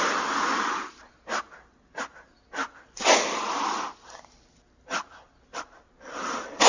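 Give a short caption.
Gila monster hissing.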